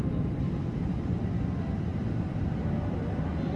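Steady cabin rumble of an Airbus A380 on final approach with flaps down, heard from a window seat over the wing. A faint rising whine comes in near the end.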